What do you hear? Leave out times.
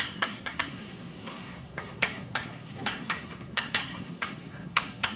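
Chalk writing on a blackboard.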